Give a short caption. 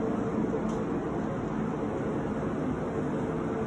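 Spray booth ventilation fans running: a steady rush of moving air with a low hum underneath.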